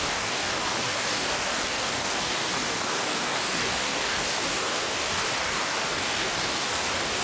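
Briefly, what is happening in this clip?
Loud, steady static hiss from an analog FPV video receiver with no signal. The video link from the aircraft is lost and the picture is all snow.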